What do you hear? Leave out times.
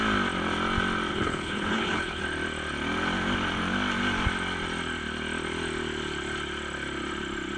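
Honda TRX450 quad's single-cylinder four-stroke engine revving unevenly as it crawls over rocks.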